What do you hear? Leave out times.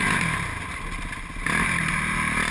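Can-Am DS450X MX quad's single-cylinder four-stroke engine blipped on and off, with knocks and rattles from the machine over rough trail.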